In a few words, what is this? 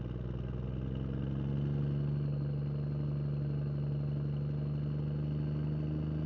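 engine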